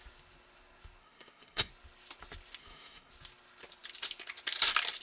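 Plastic foil wrapper of a trading-card pack being crinkled and torn open, the tearing loudest near the end. A couple of sharp clicks come first.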